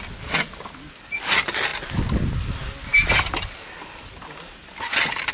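Irregular scraping and knocking from climbing gear shifting against a coconut palm trunk, with wind buffeting the microphone and a few short squeaks.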